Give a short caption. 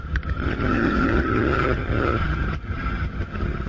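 Honda CRF150 dirt bike's four-stroke single-cylinder engine revving up and falling back over and over as it is ridden hard round a motocross track, with knocks and rattles from the bike over the bumps.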